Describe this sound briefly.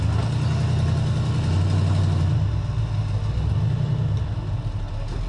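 The 1953 Willys high hood's 383 stroker V8 running at low revs while the Jeep crawls over boulders.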